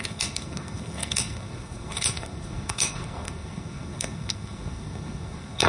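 Scissors snipping through yarn wound on a plastic pompom maker: about five short, sharp cuts roughly a second apart. A brief, louder noise follows near the end.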